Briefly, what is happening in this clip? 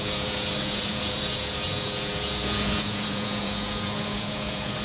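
Steady background noise.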